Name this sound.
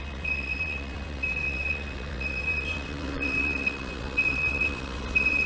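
reversing alarm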